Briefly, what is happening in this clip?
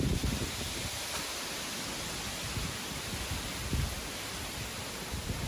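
Heavy rain pouring steadily in a severe thunderstorm. Gusts of wind buffet the microphone in a few brief low rumbles.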